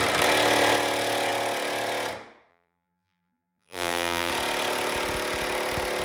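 Milwaukee FUEL cordless impact wrench hammering on a torch-heated leaf-spring nut in two bursts of about two and a half seconds each, with a pause between. The nut is not breaking loose; more heat may be needed.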